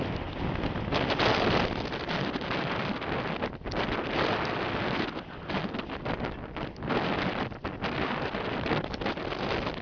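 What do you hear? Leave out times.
Wind buffeting the microphone on a boat in choppy sea: a loud rushing noise that rises and falls in gusts.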